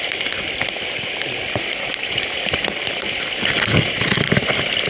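Water dripping from a hand and sand scoop onto the lake surface: scattered, irregular sharp drips and small splashes.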